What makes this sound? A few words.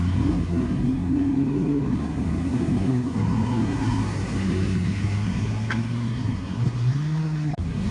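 car engine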